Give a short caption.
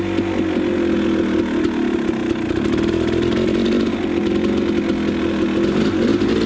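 Two-stroke KTM 300 XC dirt bike engine running while being ridden, its pitch rising and falling a little with the throttle.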